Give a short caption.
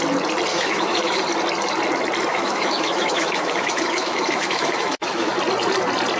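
Steady trickling, running-water noise, with a few short high chirps.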